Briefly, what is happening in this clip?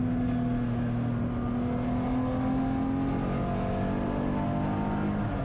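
BMW E46 330's straight-six engine running under load inside the car's cabin while lapping. The engine note drifts slowly up and down.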